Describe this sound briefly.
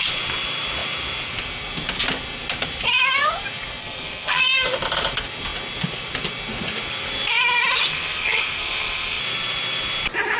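Domestic cat meowing.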